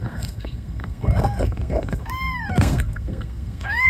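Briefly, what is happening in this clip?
Young kittens mewing.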